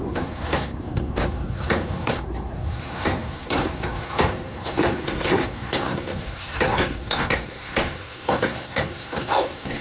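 Metal spatula stirring amaranth greens and boiled moong dal in an aluminium kadai, with repeated irregular clinks and scrapes of the spatula against the pan, about one or two a second.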